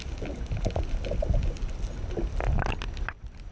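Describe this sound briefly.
Muffled water sloshing and rumbling heard through an underwater camera housing just below the surface.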